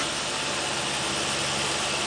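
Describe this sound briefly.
Small farm tractor engine running steadily as it works a flooded rice paddy, tilling the ground for rice planting.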